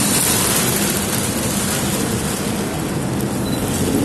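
Rustling of a plastic bag over a steady room hiss, loudest in the first second.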